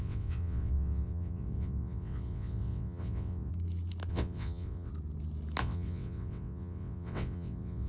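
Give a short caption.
Blocks of soap-soaked gym chalk crumbling and crunching as they are squeezed and rubbed to powder between bare hands, with a few sharp cracks as harder lumps break.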